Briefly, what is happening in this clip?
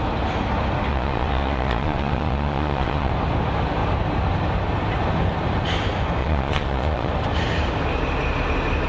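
Diesel locomotive engine running at low speed as it moves slowly through the station.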